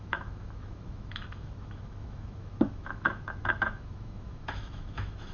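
Light clicks and taps of hobby painting supplies being handled while reloading a brush with paint, with a quick cluster of taps about two and a half seconds in and a short scratchy rustle near the end.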